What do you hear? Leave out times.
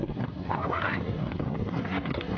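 Strong wind buffeting a phone's microphone: a loud, steady low rumble.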